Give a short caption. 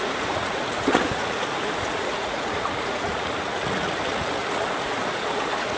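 Shallow stream rushing steadily over rocks.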